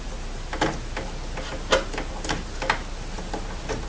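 A few faint, scattered clicks and scrapes of a utility knife blade slitting the outer insulation sheath of a 110-volt power cable.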